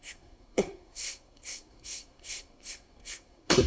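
Handheld rasp zester (OXO) scraping the peel of a Meyer lemon in short, faint strokes, about two a second, with a louder knock near the end.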